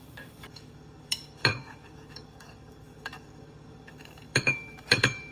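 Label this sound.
frying food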